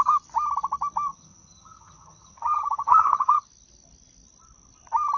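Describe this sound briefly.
Zebra dove (perkutut) cooing over and over.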